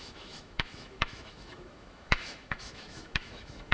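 Chalk writing on a chalkboard: about six sharp, irregular taps as the chalk strikes the board, with faint scratching between them.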